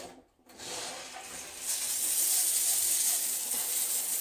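Newly installed 8.5 kW electric shower running on its low setting, water spraying from the shower head as a steady hiss. The spray gets louder about two seconds in.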